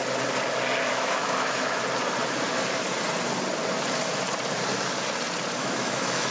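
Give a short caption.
Large military helicopter hovering low and coming down to land: loud, steady rotor and engine noise.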